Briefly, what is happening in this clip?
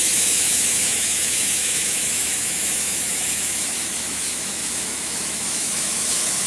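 Flood water gushing out of a pump's discharge pipe, a loud rushing spray over the steady hum of the pump running.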